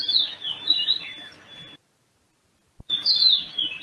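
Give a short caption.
A songbird singing in the background.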